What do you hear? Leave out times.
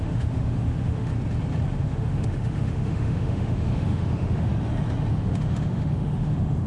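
Steady low road and engine rumble inside a moving car's cabin.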